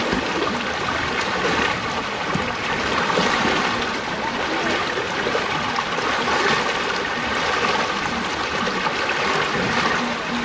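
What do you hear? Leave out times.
Floodwater rushing steadily across a road.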